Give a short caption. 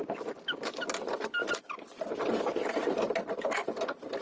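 Bed sheets and covers being handled and spread on a mattress: a dense, irregular crackling rustle of fabric.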